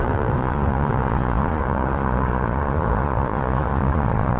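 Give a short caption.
Steady rushing noise with no distinct events or tones, constant in level throughout.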